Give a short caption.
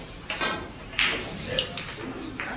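Several sharp clicks and knocks at irregular intervals, typical of billiard balls striking one another and cues tapping on a billiards table.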